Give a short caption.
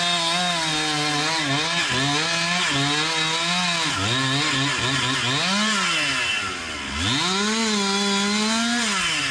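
Two-stroke Stihl chainsaw revving up and down again and again.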